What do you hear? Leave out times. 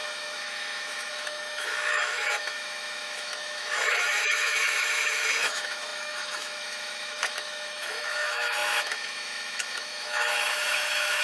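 Drill press running with a twist bit cutting through the steel tang of a kukri made from a farrier's rasp, drilling the handle pin and lanyard holes.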